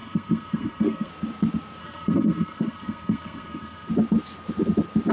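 Pen writing on paper: faint, irregular scratches and taps as words are written out in longhand.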